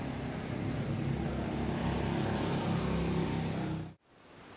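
A motor vehicle's engine running close by, a steady low rumble that cuts off abruptly about four seconds in.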